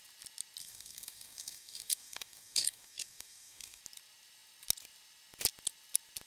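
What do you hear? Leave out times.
Irregular bursts of sharp clicks and snips from small hand tools worked on wire, a wire stripper clamping and cutting, mixed with light ticks of metal parts being handled.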